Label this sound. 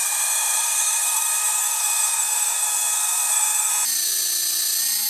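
drill press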